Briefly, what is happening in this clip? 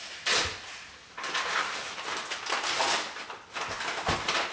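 Kitchen clatter from things being handled at a counter.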